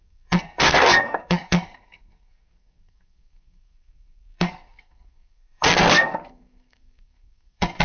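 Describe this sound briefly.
Shotgun shots fired at passing geese, in bunches.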